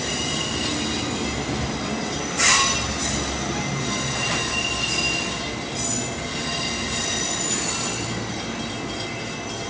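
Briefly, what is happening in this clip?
Amtrak Amfleet passenger coaches rolling past a station platform: a steady rumble of steel wheels on rail with high-pitched wheel squeal and a few sharp clacks.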